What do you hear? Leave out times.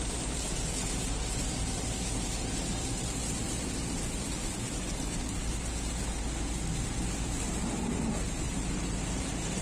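Highway traffic heard from a moving car.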